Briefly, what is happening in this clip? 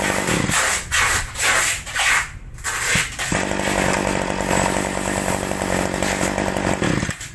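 Small two-stroke brush cutter engine idling.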